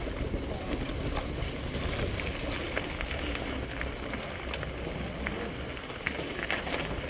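Mountain bike rolling over a dirt and rock forest trail: a steady rolling noise with scattered small clicks and knocks from the tyres and the bike rattling over bumps.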